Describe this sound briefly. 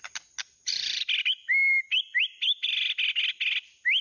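White-rumped shama singing loud, varied phrases.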